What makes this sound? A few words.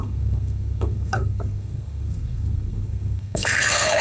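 pouring water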